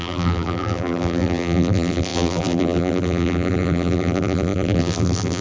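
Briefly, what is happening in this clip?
Small motorcycle engines running as the bikes ride past close by, their pitch rising and falling.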